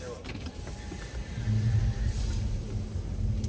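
Car running and rolling slowly forward over packed snow, heard from inside the cabin, with a low hum that grows louder about one and a half seconds in.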